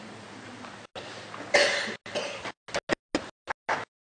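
Steady hiss broken by a short, loud burst of noise a little under two seconds in, with the sound cutting out to silence in brief gaps several times, more often near the end.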